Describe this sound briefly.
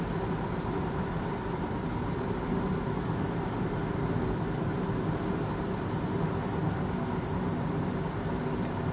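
Steady road, tyre and engine noise inside a car cruising at motorway speed, with a few faint ticks.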